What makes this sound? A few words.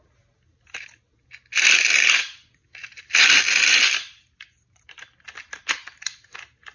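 toy launcher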